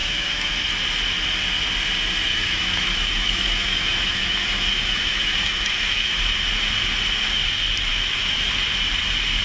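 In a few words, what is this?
ATV engine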